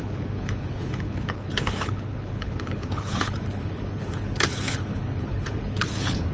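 Plastic protective film crinkling and small plastic parts clicking in a handful of short bursts as the air fryer's touch-panel housing is handled, over a steady low hum.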